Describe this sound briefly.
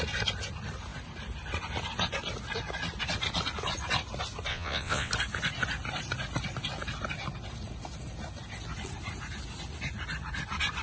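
American Bully puppy panting, its quick short breaths coming in runs with brief pauses between them, over a low steady rumble.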